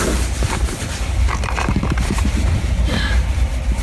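Light, irregular taps and rustling of small foam toy bullets being scooped up by hand from bedding.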